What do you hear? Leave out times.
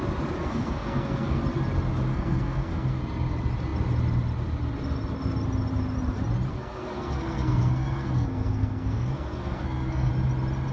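Engine of an armoured military vehicle driving across a grass field, heard from on top of the hull: a steady loud drone over a broad rumble of running gear.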